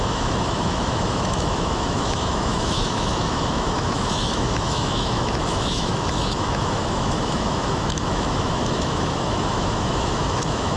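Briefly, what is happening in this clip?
Steady rushing roar of a river running through the rocky gorge below, even and unbroken.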